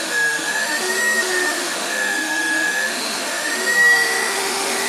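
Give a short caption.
Upright vacuum cleaner running on carpet.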